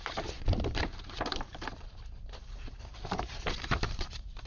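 Paper and packaging rustling and crinkling as the contents of an album set are handled, with a soft knock under a second in.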